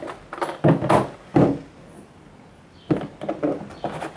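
Hard plastic blow-moulded tool case being opened and handled: several sharp plastic clicks and knocks, the loudest about one and a half seconds in, with lighter scraping and handling noise between them.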